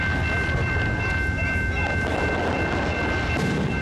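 Amtrak Superliner passenger cars rolling past a grade crossing: a steady rumble of wheels on rail, with steady high ringing tones over it.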